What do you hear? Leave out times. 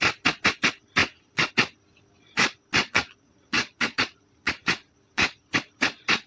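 Round hand file rasping on a bare metal pistol frame.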